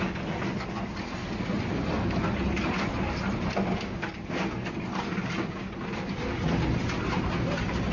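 Double-shaft shredder running, its hooked cutter discs tearing up scrap sheet metal and wire: a steady low drone from the drive, with repeated crunches and clanks of metal being torn.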